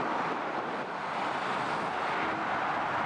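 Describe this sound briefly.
Steady motorway traffic.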